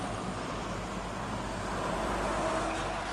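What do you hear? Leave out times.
Heavy diesel trucks driving past, their engines running and pulling with tyre noise on the road.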